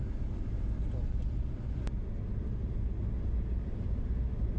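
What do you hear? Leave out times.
Steady low rumble of engine and tyre noise heard inside a car cruising on a highway, with brief snatches of quiet talk.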